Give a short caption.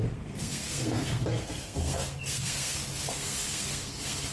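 Knocks and clunks of a plastic speaker cabinet and metal tripod stand being handled as the speaker is lifted and seated on its stand.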